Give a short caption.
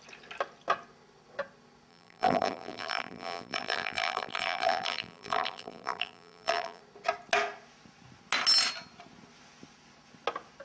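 Carrot juice poured from a plastic juice jug through a metal mesh strainer.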